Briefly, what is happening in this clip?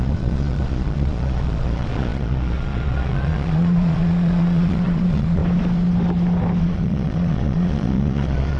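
Yamaha jet ski's engine running steadily at speed, with wind buffeting the microphone and water rushing past the hull.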